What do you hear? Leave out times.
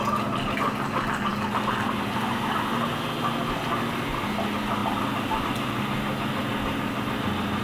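Single-serve pod coffee maker brewing: its pump hums steadily while hot coffee streams and sputters into a glass mug.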